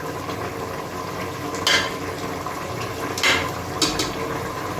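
A perforated metal skimmer stirring through chicken curry in an aluminium pressure cooker and lifting a piece out. Two sharp clinks of metal on the pot come about two and three and a half seconds in, with a lighter one soon after, over a low steady background.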